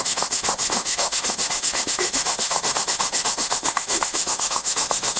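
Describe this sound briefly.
Cut rim of a glass bottle being rubbed back and forth on wet sandpaper: quick, even rasping strokes.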